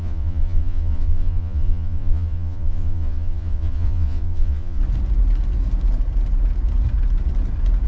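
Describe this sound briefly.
Troller 4x4 driving along a rough rural road: a steady, loud low rumble of engine and road.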